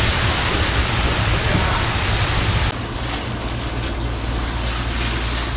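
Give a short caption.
Steady rushing noise over a low hum, the background noise of a working shop.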